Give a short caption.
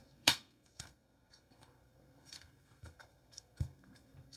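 Plastic retaining clips of a Lenovo A5500-HV tablet's back cover snapping loose as an opening tool is worked around the edge.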